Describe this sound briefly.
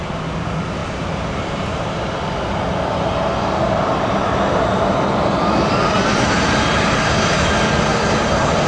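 Jet airliner engines spooling up to takeoff thrust.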